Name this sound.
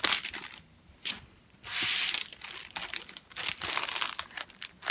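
plastic film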